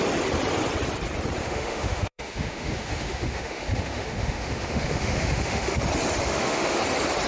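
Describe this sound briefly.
Sea surf washing against a rocky shore.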